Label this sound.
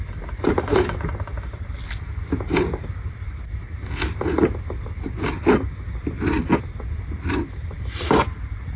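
knife chopping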